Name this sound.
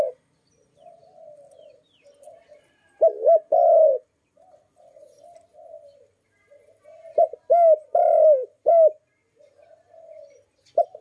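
dove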